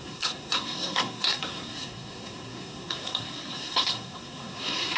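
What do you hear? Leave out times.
Irregular light clicks and taps against a stainless steel cake ring, with short spells of soft rustling, as hands press a chocolate sponge layer down inside it.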